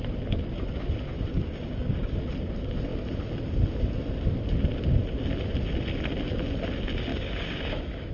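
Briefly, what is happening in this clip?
Mountain bike riding fast down a dirt forest trail.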